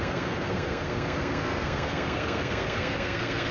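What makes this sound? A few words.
monorail train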